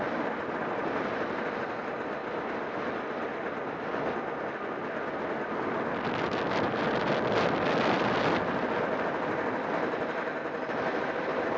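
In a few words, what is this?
motorcycle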